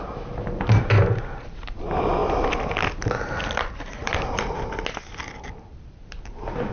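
A foil snack packet crinkling and rustling as it is cut open with scissors, with several sharp clicks and snips.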